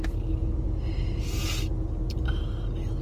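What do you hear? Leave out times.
Steady low rumble of a car's cabin on the move.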